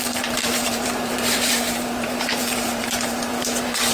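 A paper seasoning packet being shaken and tapped out over a soup pot, giving scattered light ticks and rustles, a few more of them near the end, over a steady low hum.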